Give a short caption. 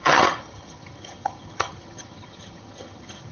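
Small-engine carburetor being handled and taken apart by hand.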